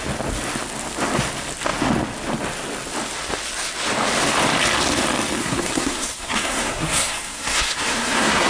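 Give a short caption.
Wet block sponges being squeezed and rinsed by hand: water squelching and splashing out of them in repeated surges, with sharp crackles among them.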